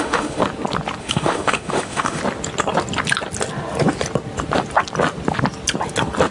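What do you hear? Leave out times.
Close-miked wet chewing and biting of spicy stir-fried pork gopchang (intestines) with chewy Chinese glass noodles and rice cakes: rapid squelching, smacking clicks.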